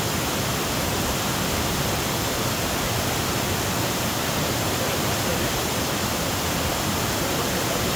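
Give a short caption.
Waterfall: white water cascading over boulders, a steady, even rush with no change in level.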